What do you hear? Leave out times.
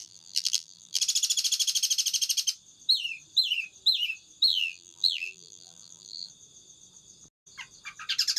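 Long-tailed shrike (cendet) singing loudly.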